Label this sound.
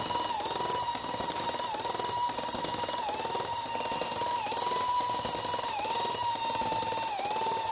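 toy motor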